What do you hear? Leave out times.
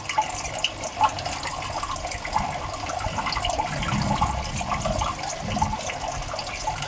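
Steady bubbling and trickling of water in a crayfish tank, dense with small crackles.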